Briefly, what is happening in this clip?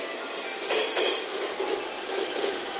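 JR West 115-series three-car electric train rolling past and pulling away.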